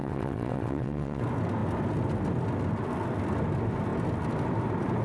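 Steady engine and tyre noise heard from inside a moving car, the tyres running on wet asphalt.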